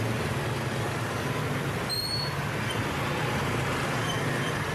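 Steady street traffic noise with a constant low engine hum, and a brief high squeak about two seconds in.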